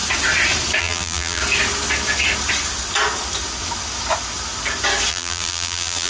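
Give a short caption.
Ribeye steak sizzling on a hot Blackstone flat-top griddle, with many sharp clicks of a knife striking the steel surface as the steak is cut into pieces.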